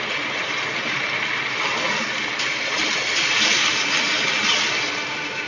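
A steady rushing hiss, even and without any tone, that swells a little past the middle and eases off near the end.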